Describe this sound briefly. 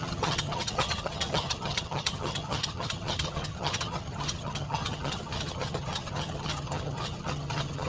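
Tractor engine running steadily under load, driving a PTO post-hole auger that bores into rocky ground. Rocks crackle and scrape against the auger flighting throughout.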